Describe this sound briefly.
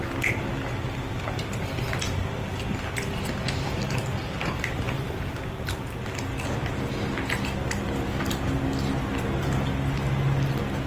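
Person eating cooked lobster with their hands: wet chewing and squishing, with scattered sharp clicks as the meat is picked from the shell.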